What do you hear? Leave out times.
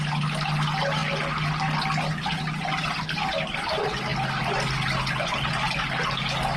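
Water trickling steadily as a pool drains into an unclogged culvert.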